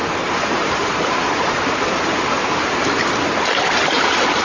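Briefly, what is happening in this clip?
Shallow stream running over rocks, a steady rush of water.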